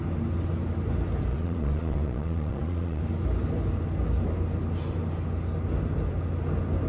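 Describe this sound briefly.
Seoul Subway Line 4 train with Mitsubishi GTO-VVVF traction, heard from inside the car while running: a steady rumble of wheels on rail.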